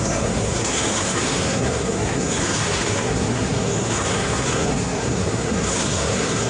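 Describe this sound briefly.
Hardboard production line machinery running: a steady mechanical hum from the rollers and drives.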